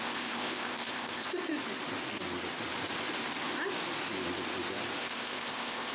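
Steady rain falling on a paved courtyard and shrubs: an even hiss with scattered individual drops ticking, and a couple of brief louder splashes about one and a half and three and a half seconds in.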